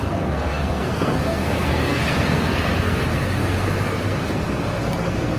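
City street traffic: a motor vehicle's engine running close by, a steady low rumble over general road noise.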